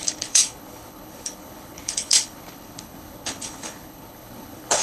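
Sharp, scattered clicks from an airsoft rifle bipod being handled, the two loudest about half a second and two and a half seconds in, with a short rustle near the end.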